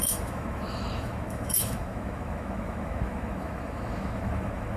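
A steady low hum with two short clicks, about a second and a half apart, near the start.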